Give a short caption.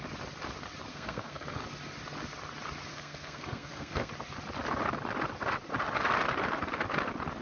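Small aluminium boat under way: wind rushing over the microphone and water hissing past the hull, with the outboard engine running underneath.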